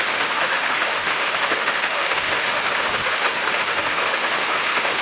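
A heavy stream of water gushing from a pump's outlet pipe and splashing onto a flooded concrete floor: a steady rushing splash.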